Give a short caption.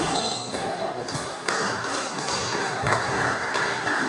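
Table tennis played in a sports hall: the ball clicking off bats and table in rallies, with indistinct voices in the background.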